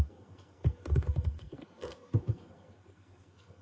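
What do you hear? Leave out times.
Computer keyboard typing: irregular keystrokes, some single and some in quick runs.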